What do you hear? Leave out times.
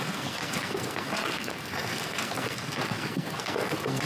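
Heavy rain falling through a forest: a dense, steady patter with scattered sharper drips at irregular moments.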